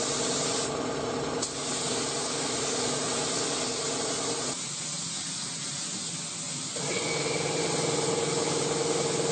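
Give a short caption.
Compressed-air gravity-feed paint spray gun hissing steadily as blue base coat is sprayed, with a few very short breaks between passes.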